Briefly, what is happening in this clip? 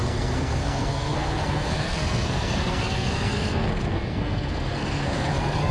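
Rotax Max DD2 125cc two-stroke kart engine accelerating hard out of a slow corner.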